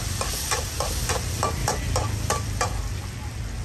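Metal spatula scraping and knocking against a steel wok while stir-frying, about four strokes a second. The stirring stops about three seconds in, leaving a steady low rumble.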